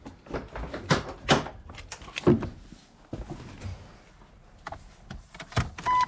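Jeep Cherokee XJ driver's door opened and someone climbing into the seat: a string of separate knocks and thumps. Near the end the dashboard warning chime starts, evenly spaced beeps at one pitch, about three a second.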